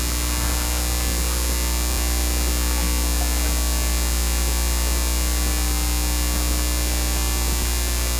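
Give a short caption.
Steady electrical mains hum with its overtones.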